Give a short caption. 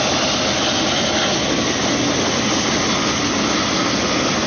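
A Union Pacific freight train passing close by, a steady rush of wheel and rail noise. After a cut, a BNSF diesel locomotive's multi-chime air horn sounds two long blasts and one short blast, the opening of the grade-crossing signal, over a low engine rumble as the train approaches.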